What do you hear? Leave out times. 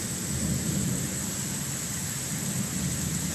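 Heavy downpour hissing steadily in strong gusting wind. Low rumbles swell and fade several times.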